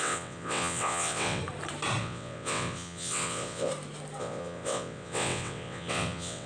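Hand-mixing spiced strips of potato, brinjal and onion in a stainless-steel bowl: soft wet squishes and light clinks against the bowl, repeating about one and a half times a second. A low steady hum runs underneath.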